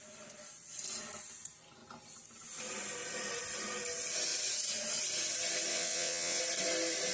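Kitchen tap running water into a stainless steel sink, rinsing off scouring powder. The water comes on about two and a half seconds in, after a few light knocks, and runs steadily, getting louder a second later.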